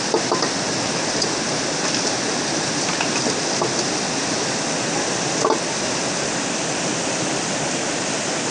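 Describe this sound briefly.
River rapids rushing steadily over boulders.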